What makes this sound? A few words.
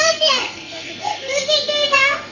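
child voice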